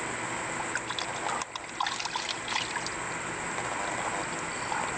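White ducks splashing and dabbling in a shallow pool of water as they go after live menhaden, with a cluster of splashes between about one and three seconds in, the sharpest about two seconds in. A steady high hiss runs underneath.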